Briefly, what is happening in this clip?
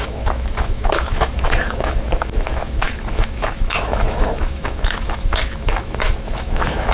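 Close-miked wet chewing of a mouthful of soft luchi and butter chicken gravy, with frequent sharp lip-smacking clicks.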